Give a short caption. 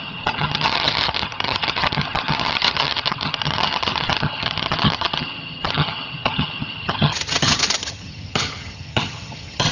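Ground-launched fireworks going off in a continuous string of sharp pops and cracks.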